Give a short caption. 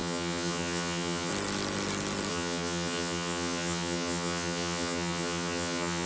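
Steady electrical hum made of many even tones over a faint hiss.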